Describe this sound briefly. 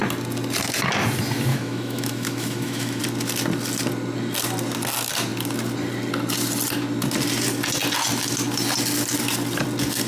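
Plastic cling wrap being pulled, torn and crinkled as it is pressed over a bowl.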